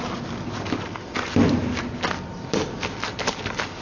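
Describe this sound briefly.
Gloved hands working soft, warm candy dough on a work board: irregular soft thuds and taps as ropes of dough are cut, pressed together and set down, with a few sharp clicks.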